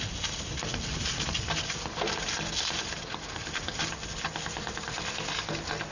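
BMX bike rolling and pivoting slowly on stone paving: tyres scuffing and grinding on the grit, with many small clicks and rattles from the bike.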